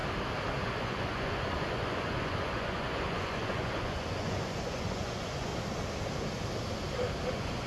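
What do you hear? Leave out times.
River waterfall: brown water pouring over broad, stepped rock ledges into churning white water, a steady, loud rushing noise.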